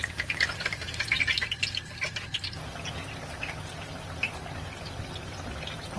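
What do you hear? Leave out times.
Hot cooking oil sizzling and crackling as eggplant slices fry, a dense spatter of small pops.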